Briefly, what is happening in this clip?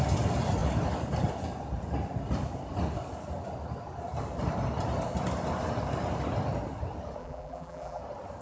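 Road noise inside a moving vehicle: a continuous low rumble from tyres and drivetrain that swells and eases as the vehicle drives along.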